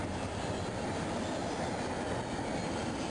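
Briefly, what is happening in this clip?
Double-stack intermodal freight train's well cars rolling steadily past at close range: steel wheels on the rails making a continuous loud rumble with clacking.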